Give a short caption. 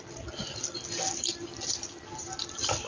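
Fingers mashing and mixing boiled rice with lentil dal on a metal plate: faint, wet, sticky clicks and squishes at irregular intervals.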